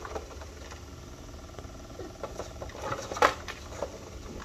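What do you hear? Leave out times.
Scattered light taps and knocks from a kitten playing and moving about in a wire crate.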